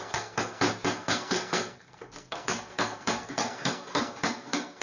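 Plastic water bottle partly filled with water, lemon juice and honey being shaken and tapped in quick, regular strokes, about five a second, to loosen honey stuck to the bottom. The strokes break off briefly about two seconds in and again near the end.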